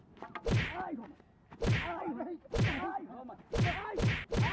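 A run of about six loud slaps and whacks in a scuffle, each followed by a man's short cry. They come about a second apart at first and quicken near the end.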